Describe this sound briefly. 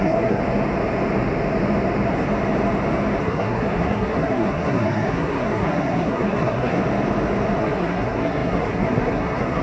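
Steady jet airliner cabin noise during the descent: a constant rumble of engines and airflow, with a low hum and a higher steady tone running through it.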